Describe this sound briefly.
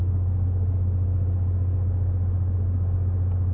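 A steady, unbroken low mechanical hum, like an idling engine, with no fireworks bursts.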